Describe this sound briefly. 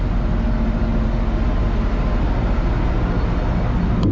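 Semi-truck diesel engine running steadily with a deep, even drone.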